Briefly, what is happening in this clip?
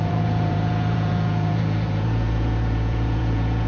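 John Deere mini excavator's diesel engine running steadily while the machine digs a trench.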